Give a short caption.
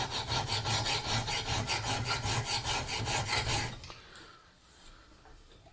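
Hand file scraping back and forth across the steel edge of a chipper-shredder blade clamped in a vise: quick, steady rasping strokes that sharpen it to a straight, even edge.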